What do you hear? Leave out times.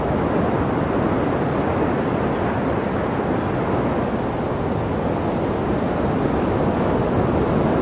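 Steady rushing wind noise from air streaming over the microphone of a camera carried aloft by an unmanned aircraft in flight, even and unbroken throughout.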